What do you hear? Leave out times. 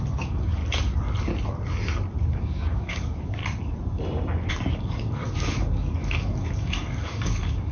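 Close-up eating sounds: wet chewing and lip-smacking clicks of someone eating rice and chicken curry by hand.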